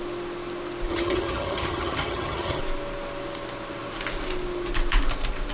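Typing on a computer keyboard: scattered key clicks, with a quicker run of keystrokes near the end.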